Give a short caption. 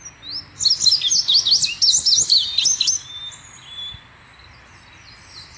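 Male indigo bunting singing.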